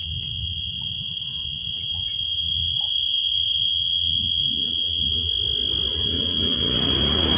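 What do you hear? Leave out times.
Shih Tzu scratching and nibbling at its very itchy coat.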